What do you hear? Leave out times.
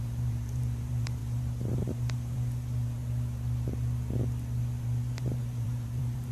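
A steady low hum throughout, with a few faint ticks.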